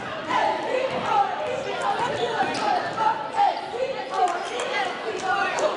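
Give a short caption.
A basketball being dribbled on a gym floor under steady crowd chatter, with short high sneaker squeaks, all echoing in a large gym.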